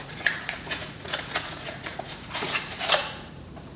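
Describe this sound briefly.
A cardboard tea box being opened by hand and a paper pouch slid out of it: crinkling paper and cardboard with scattered clicks.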